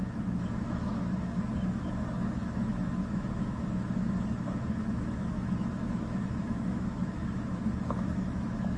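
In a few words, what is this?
ceiling fan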